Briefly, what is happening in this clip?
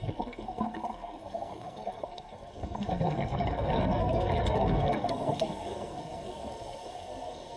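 Scuba diver's exhaled breath bubbling out of a regulator underwater.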